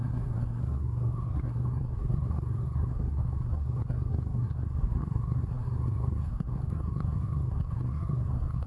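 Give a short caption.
Motorcycle engine running steadily as the bike cruises along the road, with wind and road noise. The engine note stays even, with no change in speed.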